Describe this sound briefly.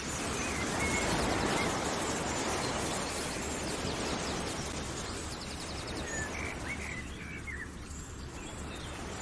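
Nature ambience.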